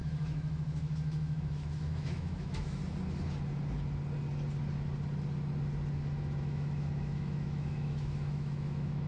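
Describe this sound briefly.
Steady low diesel engine hum heard from inside a moving vehicle.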